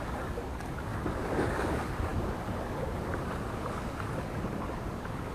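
Low, steady wash of small sea waves against shoreline rocks.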